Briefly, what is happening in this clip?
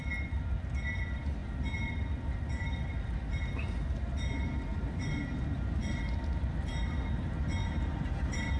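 CSX freight train's diesel locomotives approaching.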